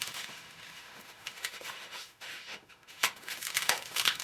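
Latex modelling balloon (a black 160) being handled, twisted and wrapped into a tire ring: rubbing and scraping of the latex against gloved fingers in short, irregular strokes, busier and louder in the second half.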